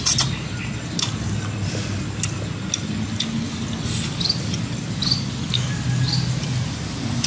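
Outdoor ambience: a steady low hum with a few short high chirps in the middle and scattered sharp clicks.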